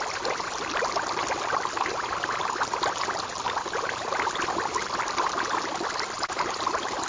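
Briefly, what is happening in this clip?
Steady pouring and trickling of aquarium water, the external filter's return flow running into the tank.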